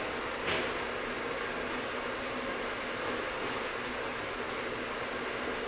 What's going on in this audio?
Coffee Grinding/Kitchen Ambience
mug, grinding, bathroom, epic, tap, bath, ambient, filling, pour, sink, room, other, ambience, water, pouring, grind, beans, running, tub, high-quality, kitchen, fill, faucet